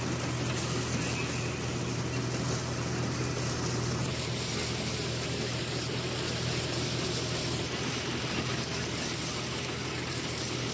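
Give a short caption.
John Deere tractor engine and its tractor-mounted maize harvester running steadily while harvesting corn, a loud constant drone with a strong low hum.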